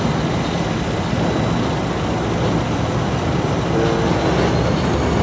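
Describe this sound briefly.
EMD GP39-2 diesel-electric locomotive working a heavy train of loaded coal hoppers.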